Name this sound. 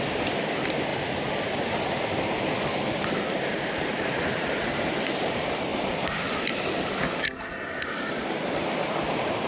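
stream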